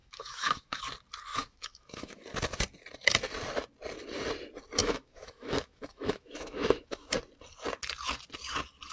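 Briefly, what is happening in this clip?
Soft shaved ice being bitten and chewed: a dense, irregular run of crunches as mouthfuls are bitten off the block and chewed.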